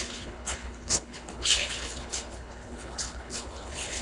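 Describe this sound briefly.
Small plastic camera parts and accessories clicking and rubbing as they are handled by hand: a string of short, light, irregular clicks.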